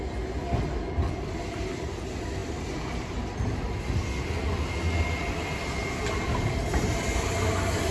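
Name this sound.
tram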